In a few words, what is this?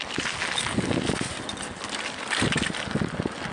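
bicycle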